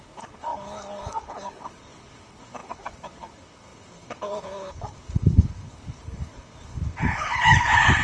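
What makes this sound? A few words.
rooster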